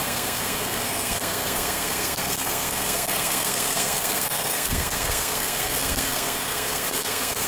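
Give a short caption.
Battered teasel gourd slices deep-frying in hot oil: a steady sizzle, with a few knocks and clicks from metal utensils against the pan.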